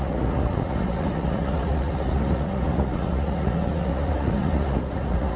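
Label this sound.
vehicle engine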